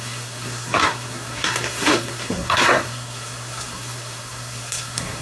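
Hands twisting damp hair and handling a small hair clip close to the microphone: four short scratchy rustles between a half and two and a half seconds in, over a steady low hum.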